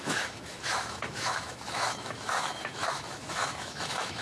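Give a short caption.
Irregular scraping and rubbing of metal at a Johnson 25 hp outboard's corroded transom clamp bracket as white corrosion is worked out of it.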